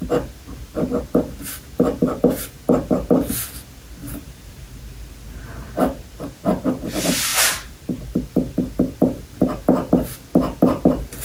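Glass dip pen scratching faintly on paper in clusters of quick, short strokes as letters and bond lines are drawn, with one longer stroke about two-thirds of the way through.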